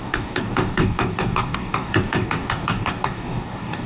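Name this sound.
hammer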